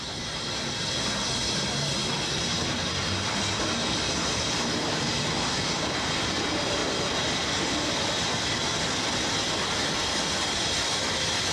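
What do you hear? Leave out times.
Steam locomotive blowing off steam.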